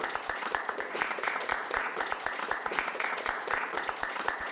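A small crowd applauding, many hands clapping thickly and without a break.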